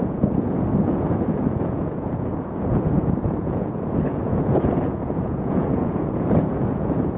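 Steady rumble of a car driving along a road, tyre and wind noise, with a few faint knocks.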